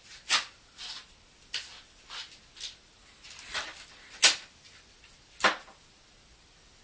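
Cats clambering among toys and papers on a shelf, making a scatter of short rustles and light knocks. The loudest come about half a second, four and a half and nearly five and a half seconds in.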